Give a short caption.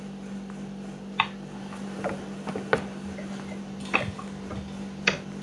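Computer keyboard keys being typed: a dozen or more irregular, scattered clicks, some in quick runs, over a steady low hum.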